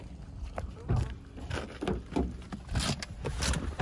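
Footsteps, then a car door being opened and someone getting into the seat: a string of short knocks and clicks, the sharpest near the end, with the rustle of a phone being handled.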